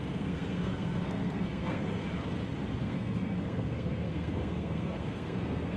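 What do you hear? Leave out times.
Engines of a police motorcade passing close by, motorcycles and SUVs running steadily as they roll past.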